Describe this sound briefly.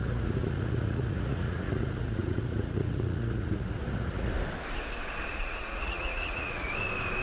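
Yamaha Crypton 135 motorcycle engine running on the move, with wind and road noise.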